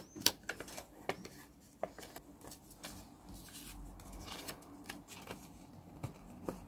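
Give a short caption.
Paper and stationery being handled up close: scattered sharp clicks, taps and rustles.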